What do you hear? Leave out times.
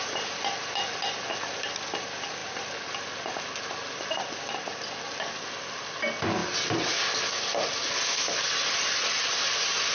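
Red lentils frying and sizzling in a pot of sautéed onion and tomato, stirred with a wooden spoon that scrapes and knocks against the pot.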